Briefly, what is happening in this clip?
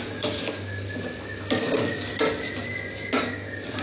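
Spatula scraping and knocking against a metal kadai while stirring grated carrots and sugar for carrot halwa.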